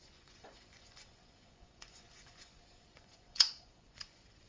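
KastKing Spartacus baitcasting reel being worked by hand: faint scattered clicking, with one sharp click about three and a half seconds in and a smaller one shortly after.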